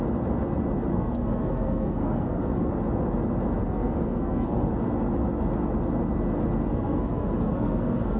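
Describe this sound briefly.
A steady rumbling drone with a constant low hum underneath, starting and cutting off abruptly.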